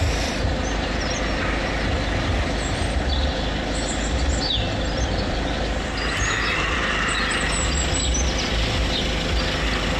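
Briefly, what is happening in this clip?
Steady low rumble and hum of idling road vehicles, with a few faint bird chirps.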